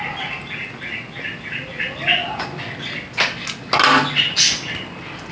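Plastic bottles knocking on a glass tabletop: a sharp knock about four seconds in, with lighter taps just before and after it. Faint rapid high chirping runs through the first three seconds.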